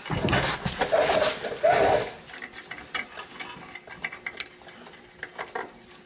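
Front brake caliper being lifted off the rotor, a rough scraping of metal on metal for about two seconds with two louder pulls. Then light clicks and handling noises as the caliper is hung up out of the way.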